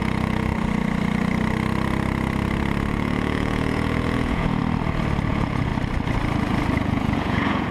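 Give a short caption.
Kart engine recorded onboard, close to the mic, revving up along the straights and dropping off into the corners, the pitch rising and falling again and again over the lap.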